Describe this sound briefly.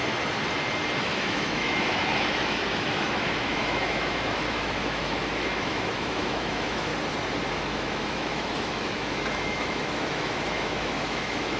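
Bombardier Dash 8 Q300's twin turboprop engines running as the aircraft moves along the runway: a steady drone with a thin, high whine over it.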